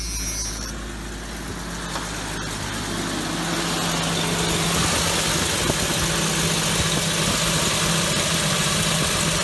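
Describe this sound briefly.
Jeep Cherokee XJ engine idling in neutral just after starting.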